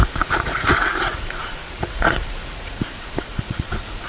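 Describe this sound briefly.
A dog sniffing right up against the microphone, with a few sharp knocks and rubbing sounds as it bumps the camera.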